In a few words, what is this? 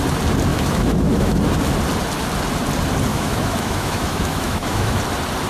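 thunderstorm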